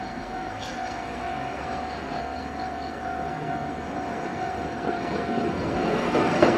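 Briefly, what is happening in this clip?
Level-crossing warning bell dinging rapidly while a JR West 103-3500 series electric train runs over the crossing.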